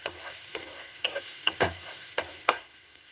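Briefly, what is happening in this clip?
Chopped onion and garlic sizzling in oil in a non-stick frying pan, stirred with a wooden spatula that scrapes and taps the pan in sharp strokes.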